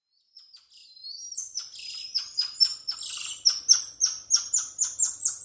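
Golden lion tamarins giving squeaky calls. The high-pitched chirps start faint about half a second in and build into a quick, regular run of short falling notes, about four a second.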